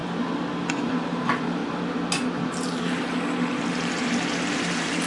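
Hot oil in a cast-iron kadai sizzling as a batter-dipped beef and potato bonda fries. The sizzle begins about two and a half seconds in and grows steadily. A few light clicks come before it.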